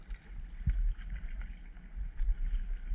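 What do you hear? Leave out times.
Kayak paddling: the paddle splashing in the water, over a low wind rumble on the microphone.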